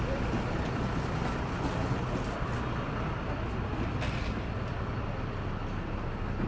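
Steady engine noise with a low hum and a dense rumble, with faint voices in the background.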